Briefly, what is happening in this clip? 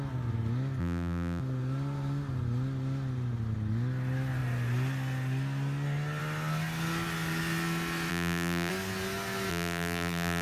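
Snowmobile engine running while riding.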